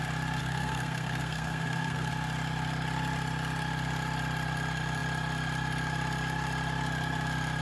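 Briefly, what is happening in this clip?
Small engine of a motorized pesticide sprayer running at a steady, unchanging speed while the spray lance is in use: a constant hum with a steady whine over it.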